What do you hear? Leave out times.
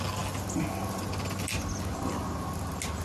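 A stuck jar lid being worked at by hand.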